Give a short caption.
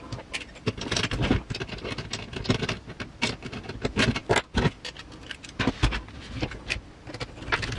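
Irregular light clicks, taps and clatter of small metal screws, nuts and a hand hex driver being handled against a metal RC crawler chassis and bumper during assembly.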